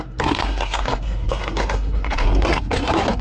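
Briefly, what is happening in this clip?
Brown kraft packing paper crinkling and rustling in irregular crackles as it is handled and lifted out of a cardboard shipping box.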